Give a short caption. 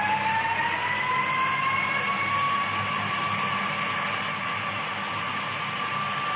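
Electric food processor switched on.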